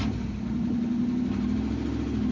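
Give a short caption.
Wind buffeting the microphone in uneven gusts.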